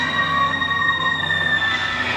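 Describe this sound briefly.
An emergency-vehicle siren wailing, its pitch repeatedly rising, holding and dipping, over a steady low hum.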